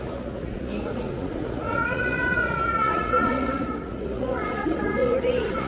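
Murmur of visitors' voices in a large hall, with a very high-pitched voice calling out in a long, slightly falling call about two seconds in and a shorter call near the end.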